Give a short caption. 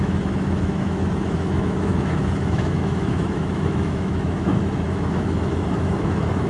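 Stockpiling conveyor running.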